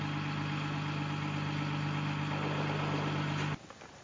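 A steady engine hum with a low, unchanging pitch, cutting off suddenly near the end.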